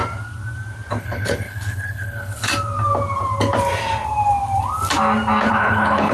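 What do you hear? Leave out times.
Police siren wailing.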